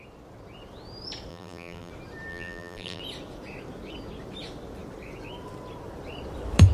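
Birds chirping, many short tweets and whistles, over steady outdoor background noise that fades in. Near the end, loud, sharp percussive hits with a low thump start, the beginning of a beat.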